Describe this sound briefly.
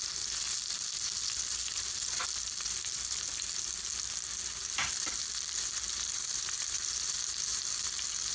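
Potato wedges frying in hot fat in a stainless-steel skillet.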